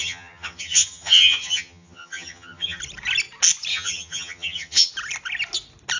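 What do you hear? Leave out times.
Budgerigars chattering and squawking while mating: a string of sharp chirps and squawks.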